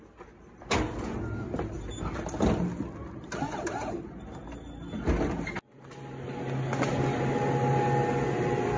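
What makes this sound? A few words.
pallet jack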